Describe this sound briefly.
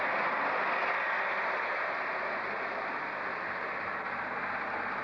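First-generation diesel multiple unit pulling away, its underfloor diesel engines and wheels making a steady rumbling noise that eases slightly as it draws away.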